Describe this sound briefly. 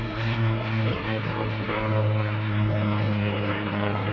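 Propeller aircraft's piston engines running steadily.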